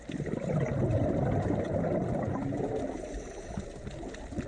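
Diver's exhaled bubbles rumbling and gurgling, heard underwater through the camera: a long burst, then a second one starting near the end.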